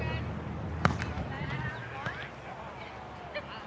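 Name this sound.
vehicle engine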